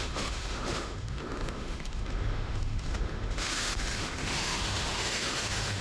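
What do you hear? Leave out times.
Footsteps crunching through dry fallen leaves.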